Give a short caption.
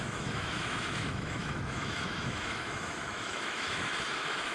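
Handheld gas torch flame blowing with a steady hiss onto a lithium-polymer pouch cell that is burning under it.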